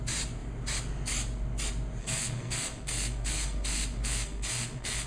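Aerosol can of black spray paint hissing in short, rapid bursts, about three a second, as it is pulsed on and off.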